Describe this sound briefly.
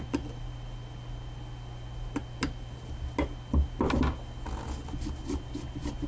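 Scattered clicks and knocks of metal motorcycle brake parts, a caliper and lever assembly, being handled, turned over and set down on a workbench, over a steady low hum.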